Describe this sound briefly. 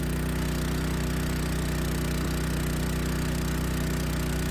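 Small gasoline engine on a portable water transfer pump running slowly with an uneven firing beat.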